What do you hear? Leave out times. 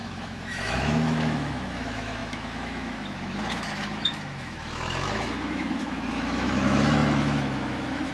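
2003 Jeep Wrangler TJ's engine running at low revs while rock crawling.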